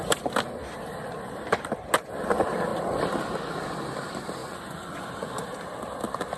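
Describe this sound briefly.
Skateboard wheels rolling on concrete, broken by sharp clacks as the board is popped and lands.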